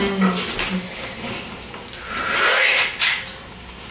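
A single swish that swells up and dies away about three seconds in, followed by a light knock, from the dancer moving on the wooden floor.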